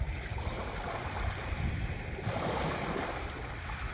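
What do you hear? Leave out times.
Ocean surf.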